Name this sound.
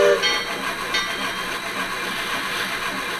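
steam locomotive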